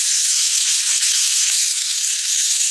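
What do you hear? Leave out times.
Glass noodles sizzling and frying in a hot wok as they are stir-fried and tossed, a steady hiss.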